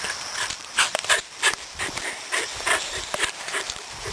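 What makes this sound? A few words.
clicks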